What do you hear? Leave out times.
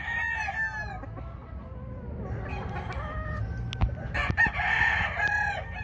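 Blueface and Leiper gamefowl crowing several times.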